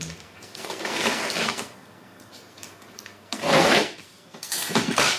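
Packing tape being slit and pulled from a cardboard shipping box, heard as three noisy scraping strokes, the loudest about three and a half seconds in.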